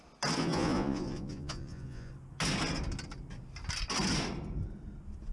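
Scrap metal crashing and clattering into a steel bin three times, about half a second in, at about two and a half seconds and at about four seconds; each crash rings on briefly.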